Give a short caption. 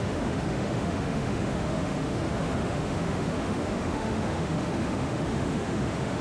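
Manavgat Waterfall, a broad low cascade of river water, rushing in a steady, loud, unbroken wash of noise.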